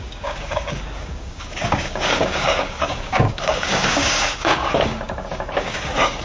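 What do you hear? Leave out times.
Handling noise of props being arranged on a wooden crate: irregular knocks and clatter of small hard objects set down on wood.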